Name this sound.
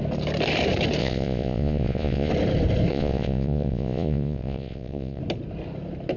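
dirt bike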